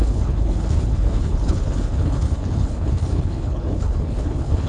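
Cabin noise inside an Airbus A350-900 during its landing rollout, spoilers raised just after touchdown: a steady, loud low rumble of the airliner decelerating on the runway.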